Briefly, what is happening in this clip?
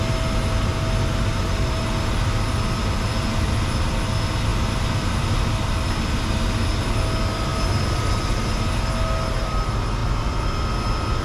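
Seaplane's propeller engine running steadily: a loud, continuous rumble with a few steady high tones over it.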